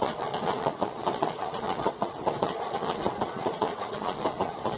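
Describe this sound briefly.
Indian Railways passenger coaches running past on the adjacent track, their wheels clattering rapidly and steadily over the rail joints.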